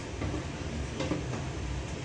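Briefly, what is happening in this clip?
Wooden spatula knocking and scraping in a nonstick frying pan and against a serving bowl as stir-fried chicken and vegetables are stirred and dished out, in irregular clicks and knocks over a steady low hum.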